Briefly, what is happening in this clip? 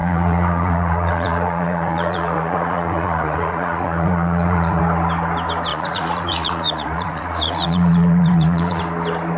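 Australorp chicks peeping.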